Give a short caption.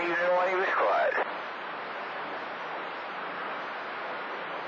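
CB radio receiving distant skip on channel 28: garbled, wavering voices come and go through a steady hiss of static.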